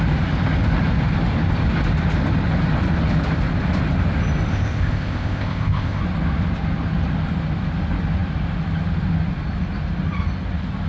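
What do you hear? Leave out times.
Steam locomotive hauling a train, with a fast, regular beat.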